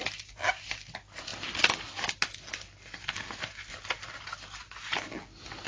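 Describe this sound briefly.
Thin decoupage paper rustling and crinkling under the hands as it is smoothed and pressed down onto an envelope.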